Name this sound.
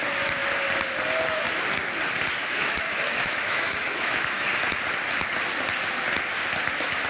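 audience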